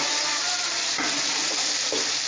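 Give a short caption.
Mutton pieces frying in a large metal pot, sizzling steadily while a metal slotted spoon stirs them.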